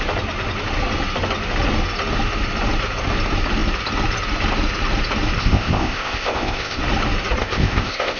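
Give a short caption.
John Deere 4430's six-cylinder turbo diesel engine running just after a cold start.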